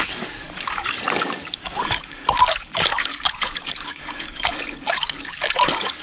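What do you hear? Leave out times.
Shallow pond water being worked at the bank: irregular small trickles, sloshes and splashes, with many scattered crackles and clicks.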